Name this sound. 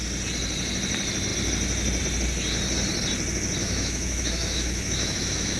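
insects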